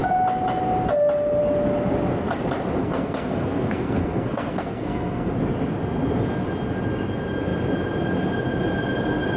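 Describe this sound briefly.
Kawasaki PA-5 PATH train departing a station.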